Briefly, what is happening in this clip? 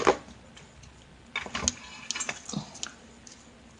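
A deck of tarot cards being shuffled by hand.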